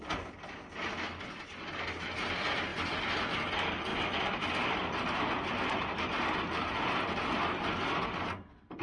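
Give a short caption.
Semitrailer landing legs being wound down with the hand crank.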